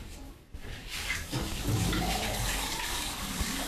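Water running steadily from a kitchen tap, starting about a second in.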